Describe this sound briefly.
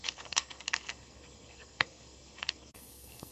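A cat chewing and crunching cat food from a bowl.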